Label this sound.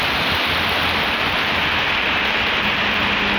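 rain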